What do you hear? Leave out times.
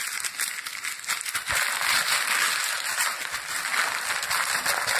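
Glossy magazine pages being crumpled and torn by hand.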